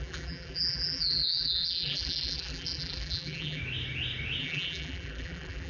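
A songbird singing in woodland: a bright run of notes sliding down in pitch, then about five short, quick downslurred notes, over faint steady background noise.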